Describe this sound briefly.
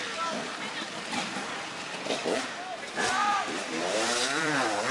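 Off-road enduro motorcycle engines revving up and down hard as riders push through dirt and a steep muddy climb. Voices can be heard at times, and the sound changes abruptly several times.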